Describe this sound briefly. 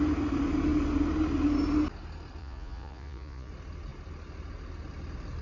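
Diesel multiple-unit trains at a station platform.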